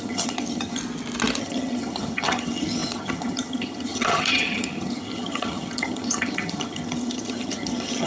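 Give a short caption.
Sounds of eating at a table: chewing and handling pizza slices, with a few short sharp clicks and knocks against plates.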